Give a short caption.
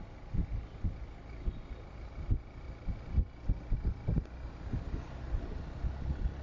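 Road traffic heard from a moving vehicle: engine and tyre noise, with wind rumbling on the microphone in uneven gusts.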